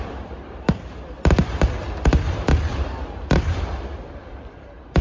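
Fireworks going off: about nine sharp bangs at uneven intervals, some in quick pairs, with a low rumble between them.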